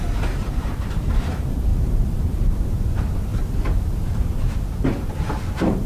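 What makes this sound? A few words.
wood knocking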